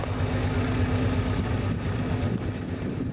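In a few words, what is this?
armoured car engine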